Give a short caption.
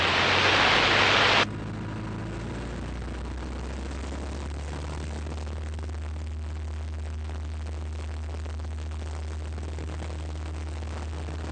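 Piper PA-17 Vagabond's engine at takeoff power during the takeoff run and climb-out, a steady low drone.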